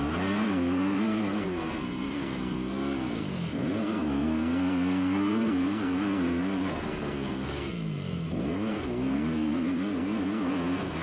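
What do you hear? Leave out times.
Carbureted 2011 Yamaha YZ250F's 250 cc four-stroke single-cylinder engine revving hard under riding. Its pitch climbs and drops again and again as the rider accelerates, shifts and backs off the throttle.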